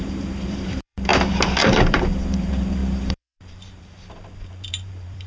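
Stick welding on a low-power welder: the electrode is scratched and tapped against the steel to strike an arc, giving a few sharp scrapes and crackles about one and a half seconds in over a low hum, followed by a quieter stretch with faint clicks.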